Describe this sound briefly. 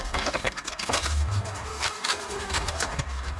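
Irregular scraping, rustling and sharp knocks of a garden rake and gloved hands clearing dry grass, weeds and debris from a garden bed.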